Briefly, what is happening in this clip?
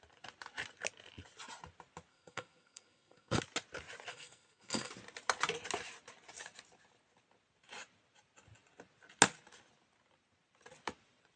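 Doll-clothes packaging being taken apart by hand: cardboard backing card and plastic fastenings rustling and scraping, with sharp snips and clicks as scissors cut the plastic ties free.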